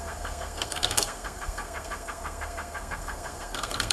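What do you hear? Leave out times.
Panasonic (Matsushita) 5¼-inch floppy drive reading a disk.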